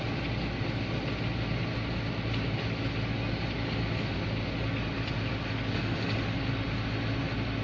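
Steady engine drone and road noise inside the cab of a GAZelle van cruising along a highway, a constant low hum of several tones under an even rush of tyre noise.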